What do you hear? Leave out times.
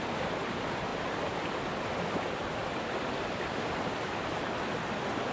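Fast creek water rushing over rocks and small rapids, a steady, unbroken sound.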